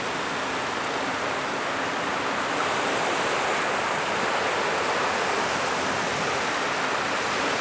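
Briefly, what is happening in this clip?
Shallow ocean waves washing up over a sandy beach: a steady hiss of surf.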